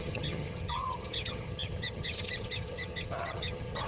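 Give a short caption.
A night bush chorus of insects chirping and trilling steadily.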